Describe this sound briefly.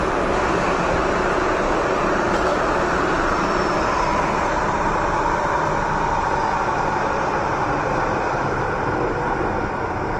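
MTR M-train electric multiple unit running at speed through a tunnel, heard from inside the car.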